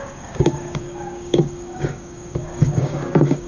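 Computer mouse clicking, about seven short sharp clicks at an irregular pace, over a steady high-pitched electrical whine.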